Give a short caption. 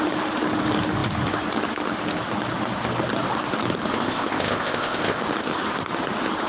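Floodwater splashing and rushing against the side of a vehicle as it drives through a flooded street, with the vehicle's engine humming steadily underneath.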